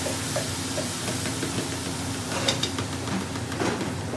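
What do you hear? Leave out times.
Hot ghee sizzling as drained, still-wet basmati rice is poured into a large aluminium pot.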